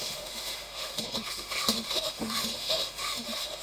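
Plastic bag of flour rustling and crinkling as it is handled and pulled open, with a low hum coming and going from about a second in.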